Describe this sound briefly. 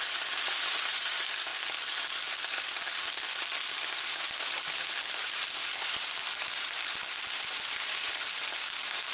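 Cauliflower and snow peas sizzling steadily in hot oil in a nonstick wok, stirred at times with a plastic slotted spatula.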